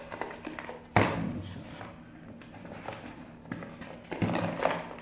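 Cardboard product box being handled and tipped out, with one sharp knock about a second in, then light rustling and clicks of card and paper.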